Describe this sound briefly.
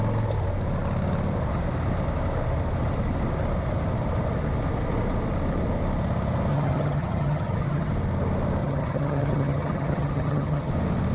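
Harley-Davidson CVO ST motorcycle's V-twin engine running steadily.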